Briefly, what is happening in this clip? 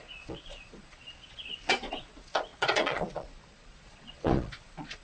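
Irregular metallic clicks and knocks of hands working in a stalled car's engine bay under the raised hood.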